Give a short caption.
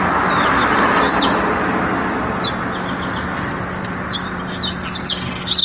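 Towa-towa (chestnut-bellied seed finch) singing in its cage.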